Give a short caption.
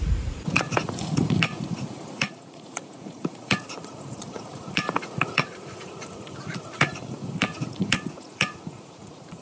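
Heavy knife chopping meat on a wooden block.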